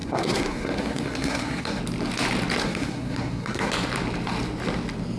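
Paper flour bag crinkling and rustling as it is tipped and shaken, pouring flour into a glass measuring cup, with irregular crackles and light taps throughout.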